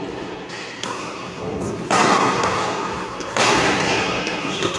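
Badminton rackets striking the shuttlecock hard twice, about a second and a half apart, each sharp crack ringing on in the echo of a large hall.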